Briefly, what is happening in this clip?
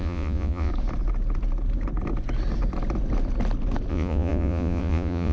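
Mountain bike riding along a rough dirt track, heard from a camera on the rider or bike: a steady rumble of wind on the microphone.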